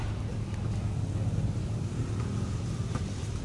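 A steady low rumble, with faint shouting voices over it.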